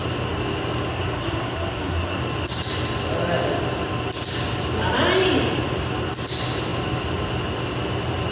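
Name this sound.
clicker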